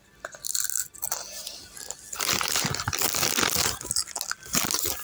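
Doritos tortilla chips being crunched and chewed close to the microphone, in irregular bursts, the longest and loudest from about two and a half to four seconds in.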